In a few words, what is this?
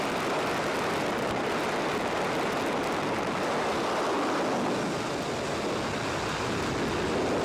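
wind noise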